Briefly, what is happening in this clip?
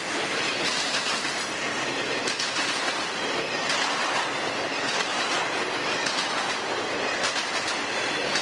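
Container and double-stack well cars of a freight train rolling past close by.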